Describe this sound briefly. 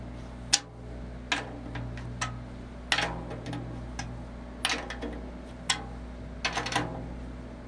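Light, irregular taps on the top head of a Mapex Armory Exterminator 14x6.5 birch/walnut snare drum, checking tension at the lugs while it is tuned with a drum key. There are about a dozen taps, several of them leaving a short pitched ring.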